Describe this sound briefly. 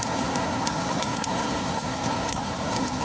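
HomeRight Electro Torch, an electric charcoal starter, running steadily with a constant motor-and-fan hum as it blows hot air into lump charcoal. Scattered short crackles and pops come from the burning coals.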